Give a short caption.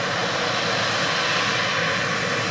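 Airliner jet engines in three spliced stretches.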